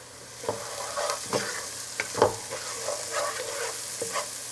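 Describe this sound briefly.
A wooden spoon stirs and scrapes chopped onion and spices sautéing in oil in a metal pot.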